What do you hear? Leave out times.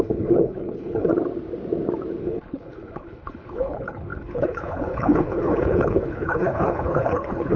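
Muffled underwater sound of seawater sloshing and gurgling past the camera, with scattered clicks and crackles.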